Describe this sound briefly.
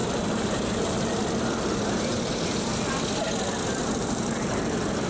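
Steady background of a large hall: a low steady hum under a wash of indistinct voices.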